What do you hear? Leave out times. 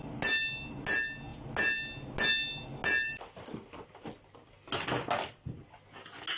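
Hand hammer forging hot metal on a steel anvil.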